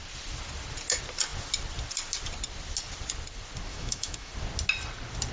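Chopsticks and a spoon clicking against a noodle bowl during eating: about a dozen faint, irregular clicks starting about a second in, over a low steady room hum.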